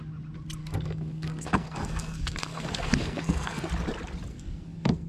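A hooked bass splashing at the surface beside a kayak as it is played in and netted, with a dense stretch of splashing and clicks in the middle and sharp knocks of gear against the kayak, over a steady low electric hum.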